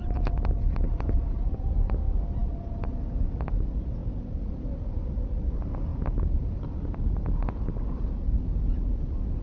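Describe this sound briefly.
Wind buffeting the microphone in a constant low rumble.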